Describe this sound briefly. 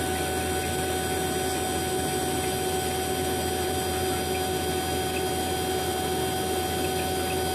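Fieldpiece VP85 two-stage rotary-vane vacuum pump running steadily while pulling a recovery tank down to a deep vacuum of about 200 microns.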